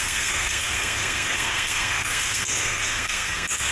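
Pancake batter frying in a small oiled nonstick pan on a gas burner: a steady sizzling hiss with scattered crackles. A few short clicks come about two and a half and three and a half seconds in, as the silicone spatula works the pancake in the pan.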